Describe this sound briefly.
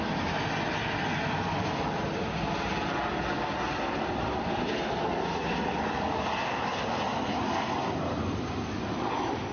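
Jet engines of Lion Air Boeing 737s (CFM56 turbofans) passing low on landing approach.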